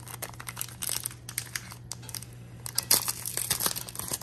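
Foil wrapper of a Pokémon trading-card booster pack crinkling and tearing as it is opened by hand, in irregular crackles that get busier about three seconds in.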